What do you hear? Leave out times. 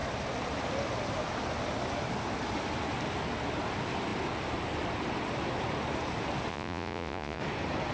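Floodwater rushing over a road in a fast, churning torrent.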